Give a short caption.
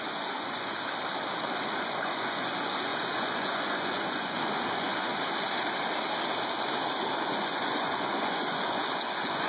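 Ocean surf washing over shoreline rocks: a steady rushing of water that swells and eases slowly.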